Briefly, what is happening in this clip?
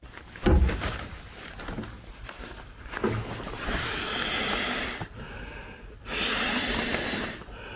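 Handling and rustling of a nylon Klymit Static V sleeping pad.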